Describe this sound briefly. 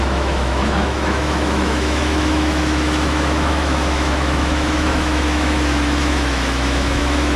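Caterpillar 312 hydraulic excavator's diesel engine running steadily under working load, with a steady whine riding over the low engine rumble as the machine digs and pushes brush.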